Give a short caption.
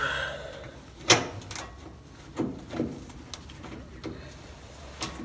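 Irregular light clicks and knocks of metal on metal as a loosened nut on a pickup's rear bump stop bracket is worked by hand, about a dozen scattered taps with no steady rhythm.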